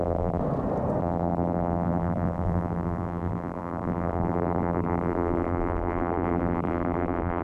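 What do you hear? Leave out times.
Swiss Airbus A340-300 four-engine jet airliner flying low overhead on landing approach with gear down.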